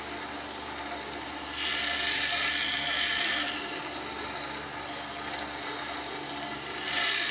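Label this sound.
wet grinder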